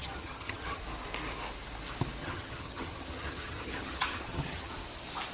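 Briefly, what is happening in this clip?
Two sun bears play-wrestling without calling out, which is typical of play rather than aggression: a steady hiss with a few scattered light clicks and knocks from paws and claws.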